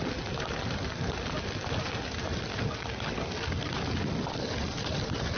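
Wheels rolling fast over a gritty, leaf-strewn path: a steady crackling rumble with scattered clicks and knocks.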